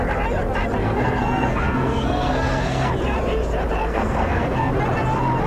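A crowd of protesters shouting, many voices at once, over a steady low hum.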